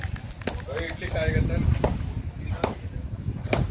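Distant voices of cricket players calling on the field, with several sharp clicks and a steady low rumble.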